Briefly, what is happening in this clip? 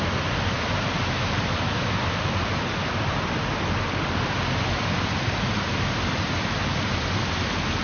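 River water pouring over a low concrete weir and churning down over rocks below: a steady rush with no change in level.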